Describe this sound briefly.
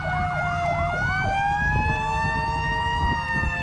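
Several emergency-vehicle sirens sounding together.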